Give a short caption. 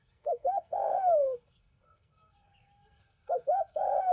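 Spotted dove cooing.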